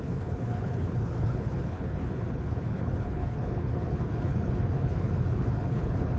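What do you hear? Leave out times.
Automatic tunnel car wash machinery heard from inside the car's cabin.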